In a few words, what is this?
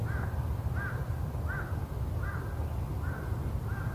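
bird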